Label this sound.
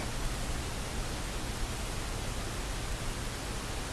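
computer keyboard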